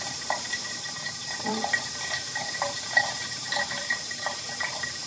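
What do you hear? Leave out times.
Water running from a bathroom tap into the sink, with irregular splashing as handfuls of water are scooped up and rinsed over the face to wash off a cleansing cream.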